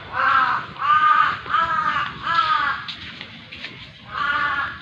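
A crow cawing over and over, about two harsh caws a second, then pausing for over a second before cawing again near the end.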